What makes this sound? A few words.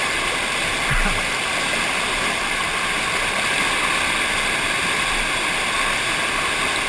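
river rapid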